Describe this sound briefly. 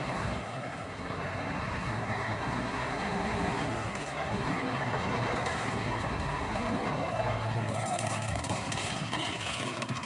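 Cummins ISX 14.9-litre straight-six diesel of a 2004 International 9400i semi tractor running as the truck drives. Its pitch rises and falls several times with throttle and gear changes.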